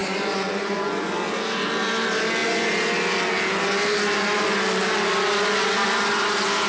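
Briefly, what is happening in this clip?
Several small race cars racing on a dirt oval, their engines revving up and down in overlapping rising and falling notes as they lap.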